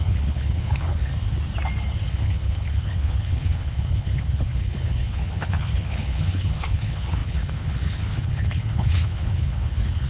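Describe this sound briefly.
Steady low rumble of wind on the microphone, with scattered sharp clicks and a few short, falling high chirps.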